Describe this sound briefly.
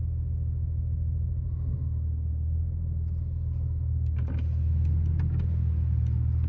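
Porsche 911's flat-six engine heard from inside the cabin, running at low speed in slow traffic as a steady low drone.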